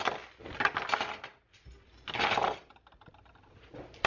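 Plastic Lego bricks clattering and clicking as a hand handles them and sets them down on a table, in several short rattling bursts with one sharp click near the end.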